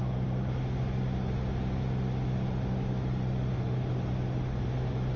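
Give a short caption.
Cessna 172R's four-cylinder Lycoming engine running steadily in flight, with its propeller turning, heard from inside the cabin as a loud, even drone.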